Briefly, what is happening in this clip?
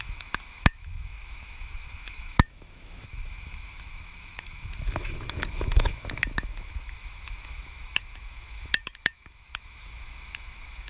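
Small hand trowel scraping and chopping into moist soil around seedlings, over a steady hiss.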